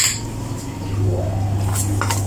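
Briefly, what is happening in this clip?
A metal spoon clinking and scraping against a stainless steel mixing bowl and a small glass bowl while stirring flour into cauliflower florets.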